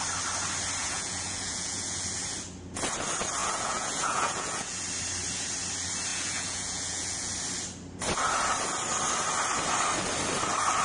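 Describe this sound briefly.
Hypertherm Powermax85 air plasma torch cutting 10-gauge steel at 45 amps with FineCut consumables.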